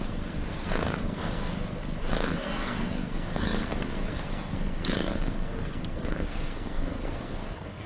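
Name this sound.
cat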